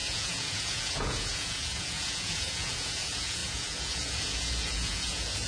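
Oil sizzling steadily in a frying pan on a gas hob, with one light knock about a second in.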